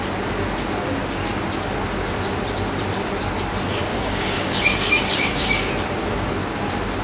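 Crickets trilling steadily at a high pitch, with a short run of quick bird chirps a little past four and a half seconds in.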